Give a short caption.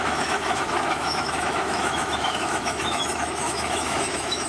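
Komatsu D65PX crawler bulldozer working: its diesel engine runs under load while its steel tracks clank.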